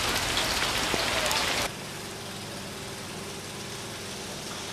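Rain hissing steadily on flooded street water, with scattered drips and splashes. It cuts off abruptly about two seconds in, giving way to a quieter steady low hum.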